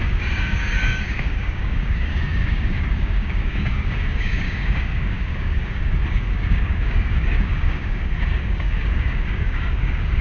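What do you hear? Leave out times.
Norfolk Southern covered hopper grain cars rolling past, their wheels making a steady low rumble on the rails.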